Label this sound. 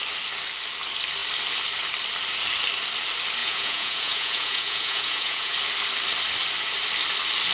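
frying bacon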